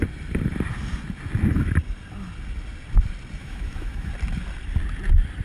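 Skiing sounds on a body-worn action camera: a low rumble of wind and snow scraping as the rider slides over packed snow, with two sharp knocks about three and five seconds in, the louder one as the button-lift pole is caught.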